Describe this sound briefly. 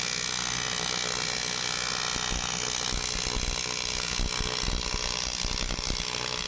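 AC TIG welding arc buzzing steadily while a seam is welded on an aluminium radiator, with a few brief dips where the arc changes.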